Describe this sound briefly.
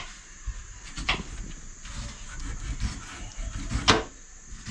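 Kitchen knife scraping scales off a fresh fish at a steel sink: a few separate sharp scraping strokes.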